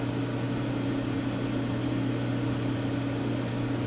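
A steady low hum over an even hiss, with no changes or separate events.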